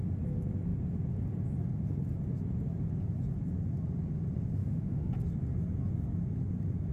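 Cabin noise of an Airbus A320 in its initial climb just after liftoff: a steady low rumble of the engines and rushing air, heard from a window seat over the wing.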